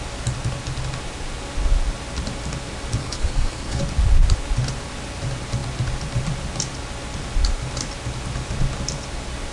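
Computer keyboard being typed on: irregular key clicks with soft low thumps.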